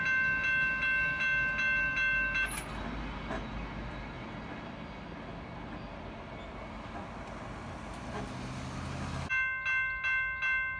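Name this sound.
crossing bell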